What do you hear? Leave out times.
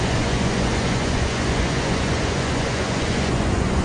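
Rain-swollen mountain stream in flood, white water rushing and churning over rock in a steady, dense rush.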